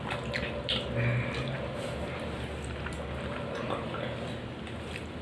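Eating rice by hand from a ceramic plate: fingers squishing and mixing rice with dal, with small wet clicks, the sharpest about half a second in, and chewing.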